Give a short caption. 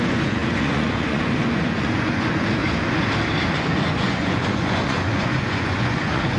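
Class 37/9 diesel locomotive with a Mirrlees engine running past at the head of a steel-coil freight train.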